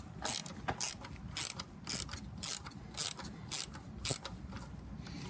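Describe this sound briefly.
Hand ratchet wrench clicking as it is worked back and forth to undo an external Torx bolt.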